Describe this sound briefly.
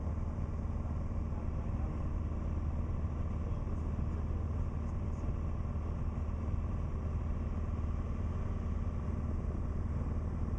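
Light propeller airplane's engine and propeller droning steadily, heard from inside the cabin in level cruise flight.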